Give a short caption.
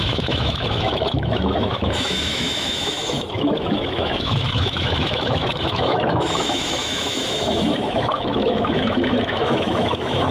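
Scuba regulator breathing heard underwater: a continuous gurgling rush of bubbles.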